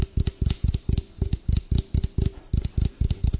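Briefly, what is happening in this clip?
Fast, hard fingertip tapping on a hollow plastic shell close to the microphone.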